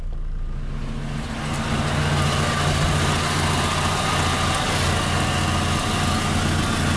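Volkswagen Jetta's 2.0-litre four-cylinder engine idling steadily, fully warm after more than an hour of running. It is heard muffled from inside the cabin at first, then louder and clearer at the open engine bay from about one and a half seconds in.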